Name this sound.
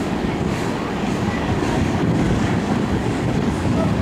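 freight train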